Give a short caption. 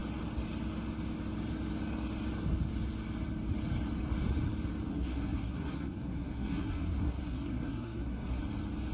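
Self-propelled forage harvester and tractor running steadily as the harvester chops maize for silage: a loud, even engine drone with a steady hum.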